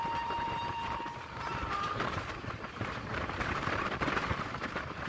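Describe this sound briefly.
Train running on the rails with a steady rumble and clatter, and its horn sounding over it.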